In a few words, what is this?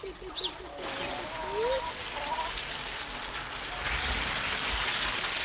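hiss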